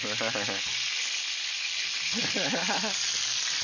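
Steady sizzling of chicken pieces frying in a cast-iron pot, with a man's voice calling out twice over it.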